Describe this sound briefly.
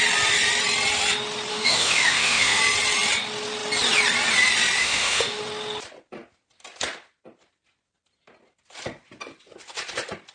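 Small circular saw cutting through floorboards with a shop vacuum drawing dust from it: a steady hum under the saw's whine, which dips in pitch and recovers again and again as the blade bites.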